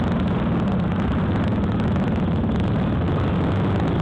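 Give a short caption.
Motorcycle engines, among them a sidecar motorcycle passing close, running loud and steady with no break.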